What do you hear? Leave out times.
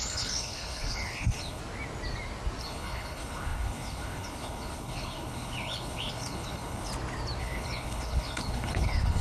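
Small birds calling: scattered high chirps and short fast trills, over a low steady hum and outdoor background. A few sharp clicks sound now and then.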